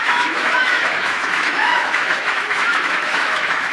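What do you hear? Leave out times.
Large audience applauding steadily, with scattered voices calling out and a whistle through the clapping.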